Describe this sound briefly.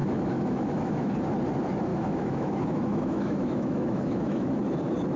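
Steady cabin noise of a Boeing 737 airliner in flight, heard inside the cabin: the even rush of the jet engines and the airflow over the fuselage, low and unchanging.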